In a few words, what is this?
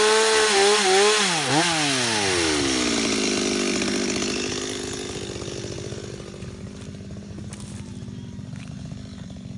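chainsaw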